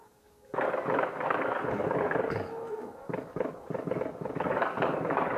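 Heavy gunfire breaks out less than half a second in: many rapid shots overlapping into a dense, continuous crackle that keeps going without a pause.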